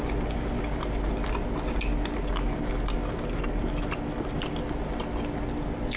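A person chewing a mouthful of seafood-boil shrimp with the mouth closed: soft, wet mouth clicks and smacks scattered throughout, with a sharper click near the end. A steady low hum runs underneath.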